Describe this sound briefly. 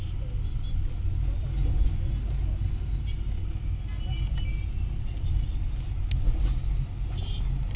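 Steady low rumble of a moving vehicle, heard from inside it.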